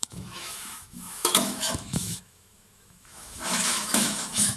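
Wiping and scrubbing a stainless steel kitchen sink with a cleaning cloth: a sharp click just after the start, then spells of rubbing with a short pause in the middle.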